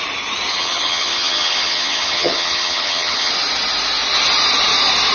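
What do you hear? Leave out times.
Electric drill spinning a buffing pad against a plastic headlight lens: a steady motor whine over a rubbing hiss that starts suddenly.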